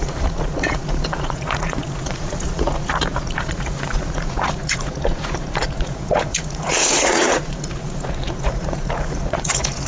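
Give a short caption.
Close-miked eating: wet chewing with many small clicks and smacks.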